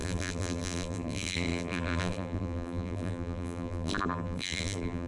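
Small cardboard gift box being opened and handled by hand: scattered soft rustles and scrapes, with two sharper knocks or clicks about four seconds in.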